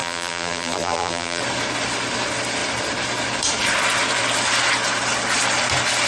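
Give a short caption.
Mixed mushrooms sizzling steadily in a frying pan as they are stir-fried, with a steady low hum underneath.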